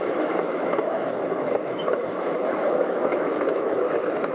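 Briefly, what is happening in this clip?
Narrow-gauge train running along the track, heard from an open-sided carriage: a steady rumble and rattle with occasional sharp clicks.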